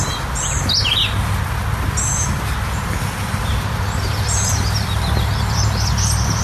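Songbirds chirping and trilling in short, scattered phrases over a steady low rumble of distant road traffic.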